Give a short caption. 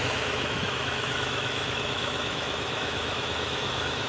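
General Electric UM12C diesel-electric locomotive running as it approaches and draws past with its passenger train. The engine sound gets louder in steps as it nears, with a deep steady hum and a high steady whine over it.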